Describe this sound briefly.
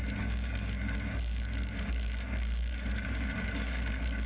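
Hobby stock race car's engine heard from inside the cockpit, very loud and running at fairly steady, moderate revs.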